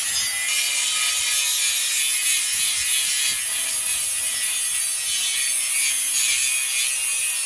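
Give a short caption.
Angle grinder with an abrasive cutting wheel spinning up and cutting through thick metal plate.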